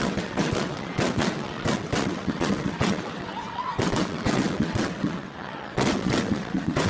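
Fireworks bursting: a rapid, irregular series of bangs, with a crowd talking between them.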